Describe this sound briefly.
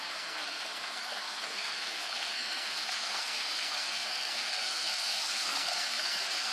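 Water spilling from a rock face and running over gravel into a creek: a steady, even rush of flowing water.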